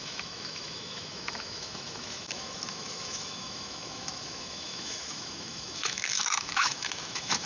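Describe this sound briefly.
Fibrous plant sheaths being torn and crackled by hand, most likely husks stripped off bamboo shoots. The sound comes in several short bursts of tearing and crackling with quiet stretches between.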